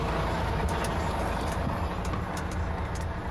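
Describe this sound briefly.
DAF XF106 truck's Paccar 440 bhp Euro 6 diesel engine idling steadily.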